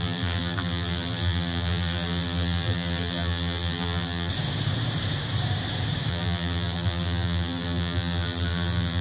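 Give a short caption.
Steady chorus of insects, an even high-pitched drone that does not change, with a few scattered faint clicks.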